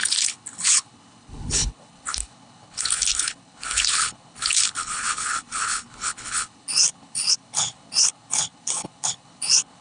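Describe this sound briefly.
Gloved hands handling lipstick packaging and tearing open the paper wrapper of an alcohol prep pad, making a run of short, crisp crinkling and scraping noises with brief pauses between them.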